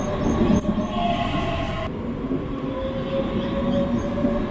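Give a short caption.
Train running on rails: a steady rumble with a few held whining tones.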